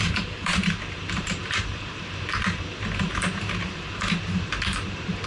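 Typing on a computer keyboard: irregular keystrokes, a quick few near the start, then slower scattered taps.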